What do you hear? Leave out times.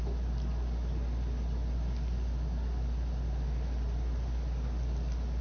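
A steady low rumble, unchanging in level, with a few faint clicks over it.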